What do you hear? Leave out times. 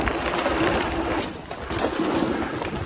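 Specialized Stumpjumper mountain bike rolling fast over a dirt singletrack.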